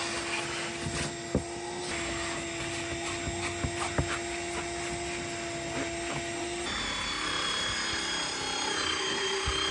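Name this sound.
vacuum cleaner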